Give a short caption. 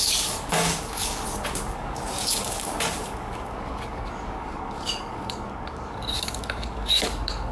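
Kitchen knife shaving and chipping a block of clear ice.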